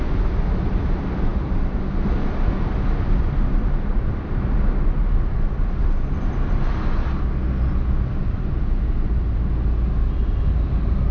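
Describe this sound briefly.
Car driving along a road: steady low engine and tyre rumble.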